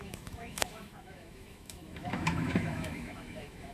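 A few sharp clicks, then a wooden desk drawer sliding open with a rough rumble about two seconds in.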